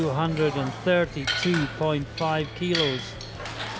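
A person's voice speaking in short phrases over a steady low hum, stopping about three seconds in.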